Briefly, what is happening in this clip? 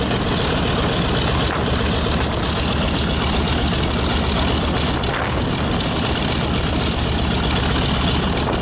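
B-25 Mitchell bomber's Wright R-2600 twin-row radial engine idling steadily on the ground during warm-up, its propeller turning, a dense low sound of rapid firing pulses.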